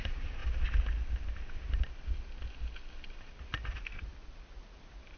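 Wind buffeting the microphone of a bicycle-mounted camera while the bike rolls over a dry dirt trail, tyres crunching on grit with scattered clicks and rattles and one sharper knock about three and a half seconds in. The noise fades gradually toward the end.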